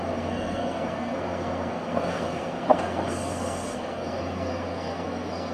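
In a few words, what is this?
train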